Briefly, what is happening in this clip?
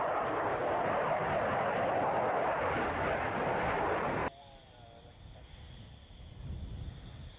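F-15 jet engines running.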